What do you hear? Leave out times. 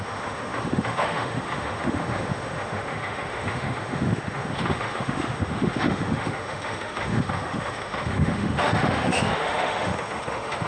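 Wheeled tractor's diesel engine running, its note swelling and easing as it drives and works the front loader.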